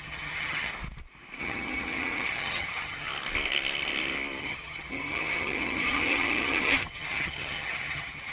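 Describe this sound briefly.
Off-road motorcycle engine heard from the rider's camera, revving up and falling back again and again as the throttle is opened and closed.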